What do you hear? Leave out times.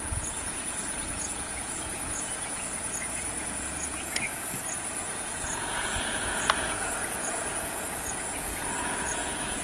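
Steady chorus of insects: a continuous high buzz with a fast, regular pulsing trill just beneath it. A few faint clicks and low rumbles come through.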